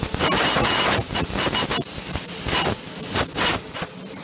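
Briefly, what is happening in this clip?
Laser cutter cutting black ABS sheet.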